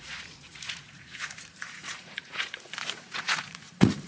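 Footsteps on dirt and rocky ground: a run of light, irregular steps.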